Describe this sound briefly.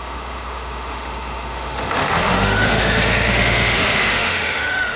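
Mack E7-350 inline-six diesel engine running on a test stand.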